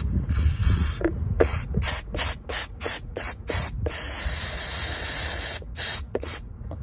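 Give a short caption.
Aerosol brake cleaner spraying through a turbo oil feed banjo bolt to flush old burnt oil out of its filter mesh.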